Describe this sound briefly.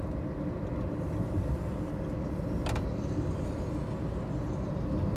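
Moving road vehicle heard from inside, a steady low rumble of engine and tyres on the road.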